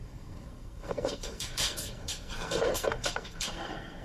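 Light plastic clicks and scrapes, starting about a second in and coming in a quick irregular run: a clear plastic cup being shifted against a plastic enclosure and its artificial plant.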